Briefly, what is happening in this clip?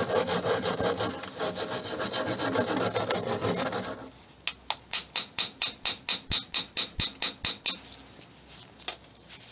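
Stiff brush scrubbing rusty knife blades and parts in soda slurry in a metal sink: fast back-and-forth scraping strokes.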